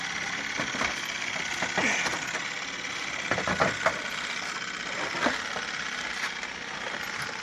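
Van engine idling steadily, with a few knocks and rustles of gear handled close to the microphone.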